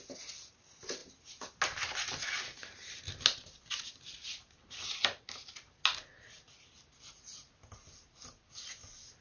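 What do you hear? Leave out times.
Sheets of scrapbook paper being handled and folded by hand: soft, irregular rustling and crinkling with a few sharp crackles as the paper is creased.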